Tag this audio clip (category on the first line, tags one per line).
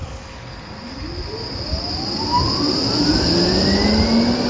Soundscapes > Urban
streetcar
tram